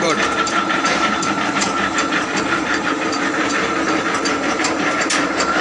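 Electric motor of an automatic chappal-cutting press machine running steadily with a constant hum, over a run of rapid light clicks and one sharper click near the end.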